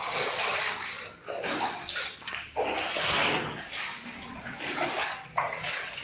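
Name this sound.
water sloshing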